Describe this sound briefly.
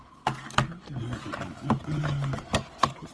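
Cardboard packaging being handled: a collectible figure's window box sliding and knocking against the cardboard shipping box it was jammed into, with a series of short scrapes and taps.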